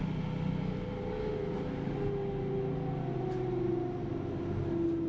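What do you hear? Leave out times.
Berlin S-Bahn class 480 electric train heard from inside the car while running: a loud, steady drone with rail noise. The traction motors' whine falls slowly in pitch as the train slows. The drone is an odd one.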